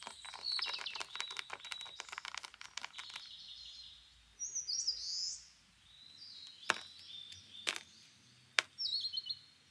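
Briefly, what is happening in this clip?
Small birds chirping repeatedly throughout.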